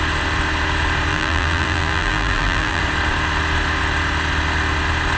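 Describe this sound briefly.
Honda Super Cub C125's single-cylinder four-stroke engine running steadily while the bike cruises at an even speed, with steady wind and road noise.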